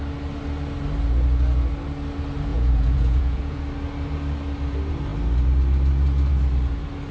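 A rock-crawling Jeep's engine pulling it slowly up a steep boulder ledge. The throttle comes on in about four surges, each rising and then easing off.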